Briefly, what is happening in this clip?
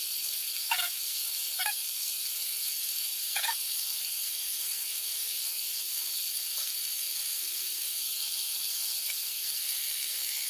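Grizzly mini mill spindle running a flycutter at about 400–450 RPM on a very shallow pass of about 3 thou, giving a steady hum and hiss. About a dozen short, high chirps come at irregular intervals as the cutter catches only the high spots of an aluminum block that is not flat.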